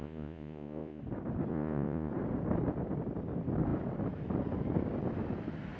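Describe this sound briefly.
Wind buffeting an outdoor microphone.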